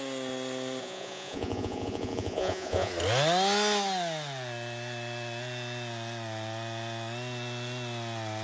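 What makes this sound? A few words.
chainsaw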